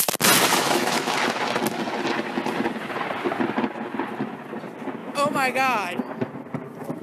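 Close lightning strike: a sudden, very loud crack of thunder just after the start, followed by a long rumble that slowly dies away over the next several seconds. A person's voice cries out briefly about five seconds in.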